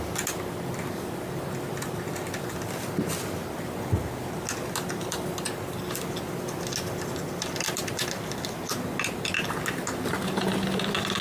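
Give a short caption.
Hand screwdriver removing the screws from a Denon MC 6000 DJ controller's metal end panel: scattered light clicks and taps.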